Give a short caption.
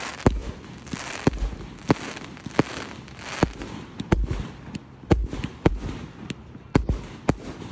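Fireworks display.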